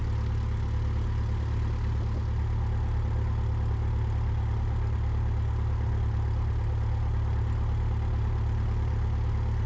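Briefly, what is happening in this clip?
Cessna 172's piston engine and propeller running steadily at low taxi power, a strong low drone heard from outside the cabin under the wing.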